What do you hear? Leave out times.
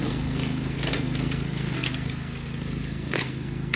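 Rabbit RM983X ride-on mower's engine running steadily under load as it cuts through shrubs and undergrowth, with repeated cracking and snapping of stems and branches.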